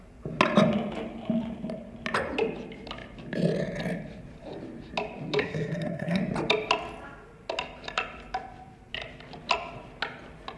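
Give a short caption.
Amplified small objects being scraped, plucked and tapped in a live experimental improvisation: irregular clicks, rattles and scrapes with low hum-like tones swelling now and then.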